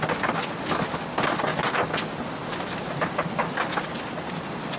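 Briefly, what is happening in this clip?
Thin aluminum sheet panel being handled and fitted over a wooden body buck.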